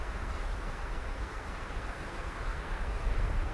Soundscapes > Nature
A recording at the coast of Solway Firth estuary.
water, firth, estuary